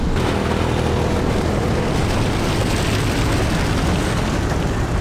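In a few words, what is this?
traffic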